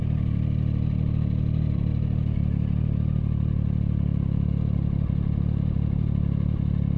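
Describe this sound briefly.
Triumph Street Triple 675R's three-cylinder engine through an Akrapovic exhaust, dropping to a steady idle while stopped.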